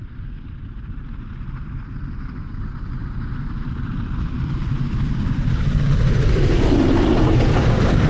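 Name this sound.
steam train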